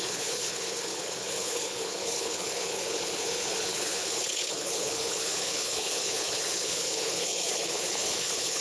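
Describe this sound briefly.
Jeep Wrangler Unlimited (JKU) engine running at crawling speed as it climbs over a dirt and rock mound, getting gradually louder as it comes closer.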